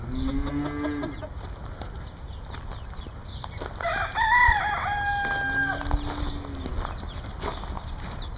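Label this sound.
rooster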